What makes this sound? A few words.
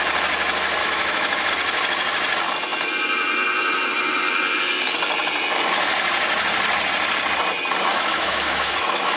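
milling machine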